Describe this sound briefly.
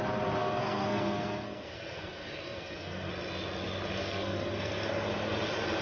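John Deere 7400 self-propelled forage harvester chopping and blowing grass into a trailer with tractors running alongside: a loud, steady droning hum with a slight waver.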